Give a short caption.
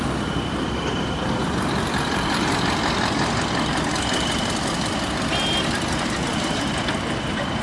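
Diesel engines of heavy road machinery (pneumatic-tyre rollers, a tractor and a dump truck) running steadily as they pass.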